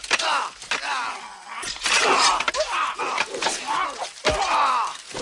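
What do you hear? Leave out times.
Martial-arts film fight sound: a quick run of sharp hits, thuds and crashes, mixed with the fighters' strained shouts and groans.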